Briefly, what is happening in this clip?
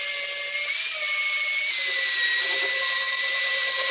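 Angle grinder with a sanding disc grinding the black scale and patina off a rusty axe head. Faint clicks of clamping come first.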